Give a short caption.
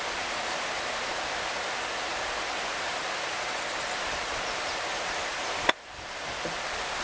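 Steady wind noise buffeting the microphone.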